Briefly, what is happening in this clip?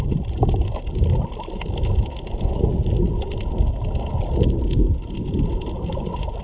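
Muffled underwater water noise heard through a camera's waterproof housing.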